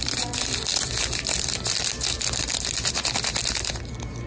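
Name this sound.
sachet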